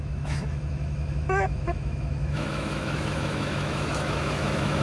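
Giant monster truck's engine running steadily at low throttle while the truck crawls along, heard first inside the cab and then, from about halfway through, from outside with more tyre and driveline noise.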